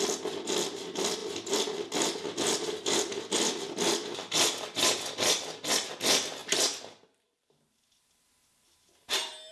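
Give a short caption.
A few light taps on a wooden dowel peg.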